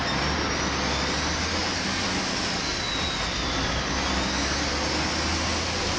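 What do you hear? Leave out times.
Cummins C-series inline-six diesel of a DAF bus running under way, heard loud from inside the cab, with a steady low drone and a high whine that rises and falls several times.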